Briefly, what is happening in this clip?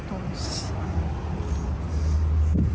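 A motor vehicle passing on the street.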